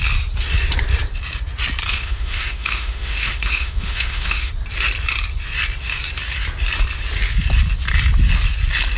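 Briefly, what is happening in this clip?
Aerosol spray-paint can hissing in short bursts against a rough concrete wall, with many sharp clicks and rattles in between, under a constant low rumble.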